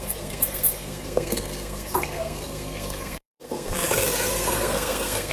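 Mutton keema and potatoes sizzling in a pressure-cooker pan. The sound drops out for a moment about three seconds in; then a spatula stirs through the mix and the sizzle comes back louder, slowly easing.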